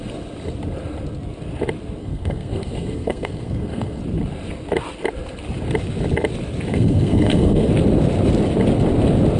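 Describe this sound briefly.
Mountain bike riding over a rough dirt road, heard from a camera mounted on the bike: steady tyre rumble and wind on the microphone, with frequent short clicks and rattles from the bike over bumps.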